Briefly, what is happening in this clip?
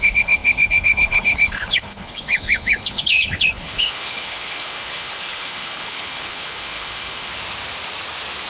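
A montage of nature recordings that changes abruptly several times.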